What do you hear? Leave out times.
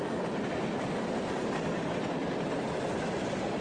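Freight cars of a passing mixed freight train rolling by close to the track.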